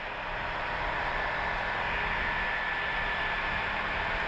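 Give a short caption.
Ikarus C42B microlight's engine and propeller running steadily at climb power, under a constant rush of air.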